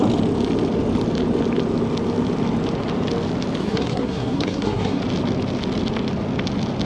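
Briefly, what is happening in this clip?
Riding noise from a moving bicycle: a steady rumble of tyres and road with a low hum, overlaid by many small irregular crackling ticks.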